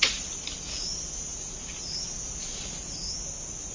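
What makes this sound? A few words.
insects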